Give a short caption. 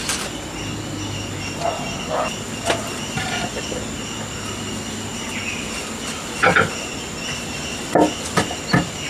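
Insects chirring steadily in the background, with a few faint knocks and rustles.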